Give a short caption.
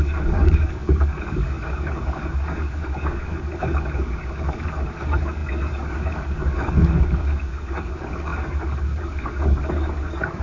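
Wind gusting on the microphone as a low, uneven rumble, over a steady wash of water along the hull of a Thistle sailing dinghy under sail.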